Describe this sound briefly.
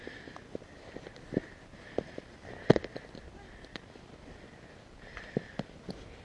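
Saddle tack being handled close to the microphone: scattered faint clicks and small knocks from the stirrup iron and stirrup-leather buckle as the leathers are adjusted.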